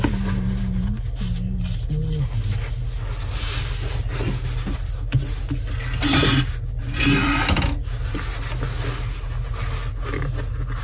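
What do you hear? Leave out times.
Heavy canvas fabric being handled, folded and rustled, with scattered small clicks and taps over a steady low hum.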